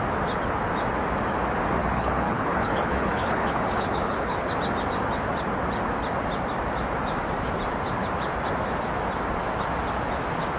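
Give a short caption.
Steady wind rushing through pine trees.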